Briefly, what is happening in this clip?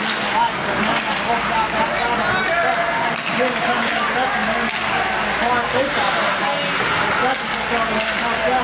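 Indistinct, overlapping talk of spectators in an ice rink, going on without a break.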